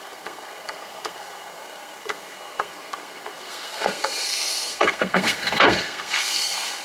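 A length of solid wood worktop being moved and set down on a wooden worktop: rustling as it is handled, a quick run of light wooden knocks, then one loud knock about five and a half seconds in. Faint small ticks come before it.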